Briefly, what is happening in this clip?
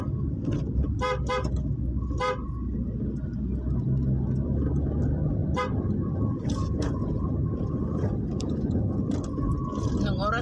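Car running at low speed, its engine and road rumble heard inside the cabin.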